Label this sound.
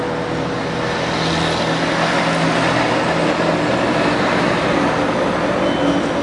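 road traffic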